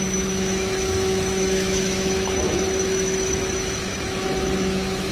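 Steady mechanical hum: a machine's constant drone with several unchanging tones over a whooshing noise.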